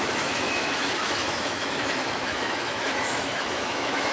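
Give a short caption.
Double-stack container freight train passing close by: a steady noise of steel wheels running on the rails, with an occasional click and a faint wheel squeal now and then.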